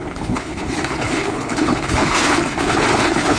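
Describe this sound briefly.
Dry white powder poured from a woven plastic sack onto a heap of sand, with the sack rustling and crinkling. The pouring comes in several hissing bursts.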